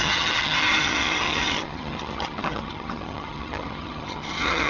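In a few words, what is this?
wood lathe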